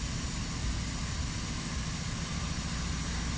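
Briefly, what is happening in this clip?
Steady machinery noise in a tequila distillery's still house, an even mechanical rush of pumps, fans and ventilation around the pot stills.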